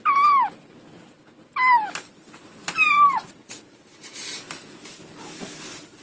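A kitten mewing three times, each high, thin mew falling in pitch, with faint rustling in the box between the calls.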